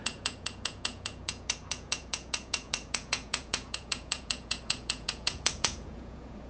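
Shimano XTR BR-M9000 brake caliper being tapped rapidly with a small metal tool, about five sharp ringing taps a second, stopping about five and a half seconds in. The tapping is done during a gravity bleed to knock trapped air bubbles loose from the caliper.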